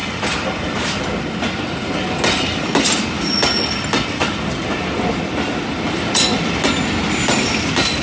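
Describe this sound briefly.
Steam-hauled passenger coaches rolling past with a steady rumble, the wheels clicking over rail joints in pairs and groups.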